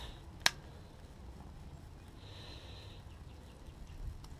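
A bottle of barbecue rib glaze being squeezed over meat on a grill, the sauce squirting out with a short, airy sputter near the middle. A single sharp click comes about half a second in.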